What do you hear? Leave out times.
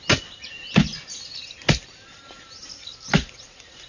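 Wood being chopped with a hand tool.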